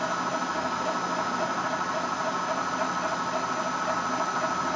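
Hitachi Seiki HT-25D CNC lathe spindle running at a steady speed in high range, the chuck spinning with a steady whine from the spindle drive and a faint regular pulse underneath.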